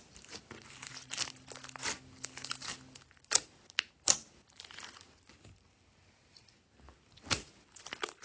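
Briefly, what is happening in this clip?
Hands squeezing, pressing and stretching glossy slime as glitter and foam beads are mixed in, making irregular sticky clicks, pops and crackles that come in clusters with short quieter gaps.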